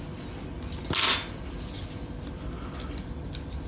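A small metal cutting blade set down on a hard tabletop about a second in: one sharp clink that rings briefly, followed by faint ticks of the leather strap being handled.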